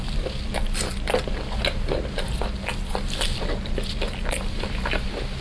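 Close-miked chewing of skewered fried food: a steady run of short wet clicks and smacks from the mouth, over a low steady hum.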